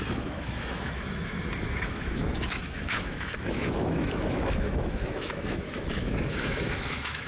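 Skateboard wheels rolling over concrete, a loud steady rumble with wind on the camera microphone. A couple of sharp clacks from the board come about two and a half seconds in.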